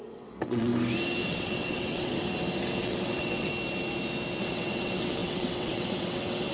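SawStop industrial cabinet table saw switched on about half a second in, its motor spinning up to a steady high whine, with dust collection running, while a throat-plate insert is pushed into the spinning blade to extend its slot.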